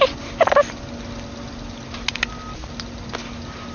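Side cutters snipping small nubs off a 3D-printed plastic part: four sharp little clicks in the second half. Just after the start there are two short voice-like calls.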